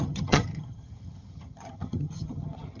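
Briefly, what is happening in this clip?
A 2019 GMC Sierra's MultiPro tailgate being raised and shut.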